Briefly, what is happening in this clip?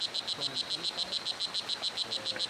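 Strawberry poison dart frog (Oophaga pumilio) calling.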